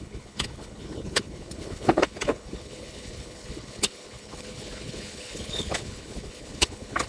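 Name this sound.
desoldering pump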